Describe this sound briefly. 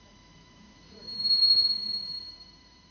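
Microphone feedback through a PA system.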